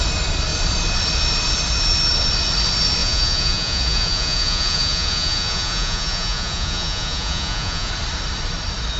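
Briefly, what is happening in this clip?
Covered hopper cars of a BNSF grain train rolling past, steel wheels squealing in steady high-pitched tones over a low rumble.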